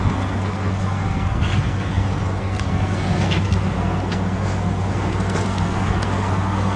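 A houseboat's diesel engine running with a steady low hum, with wind on the microphone.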